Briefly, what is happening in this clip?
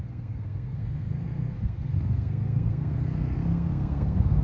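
Outdoor ambience: a steady low rumble that slowly grows louder.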